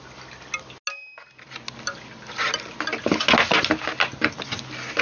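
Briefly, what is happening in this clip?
Cats batting and grabbing wand toys through the holes of a cardboard box.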